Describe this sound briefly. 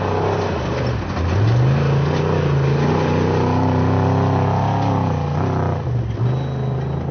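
Off-road trophy truck engines racing past over rough desert ground, the engine note swelling and falling again and again with the throttle.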